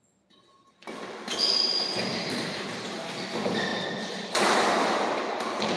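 Badminton shoes squeaking on the court during a doubles rally, over crowd noise in a large hall. The sound starts about half a second in and gets louder about four seconds in.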